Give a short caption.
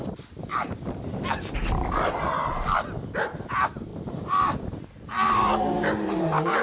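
A person growling and roaring like a beast while two men wrestle on the ground, with grunting and scuffling.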